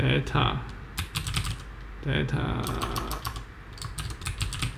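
Typing on a computer keyboard: runs of quick keystroke clicks as a file name is typed in.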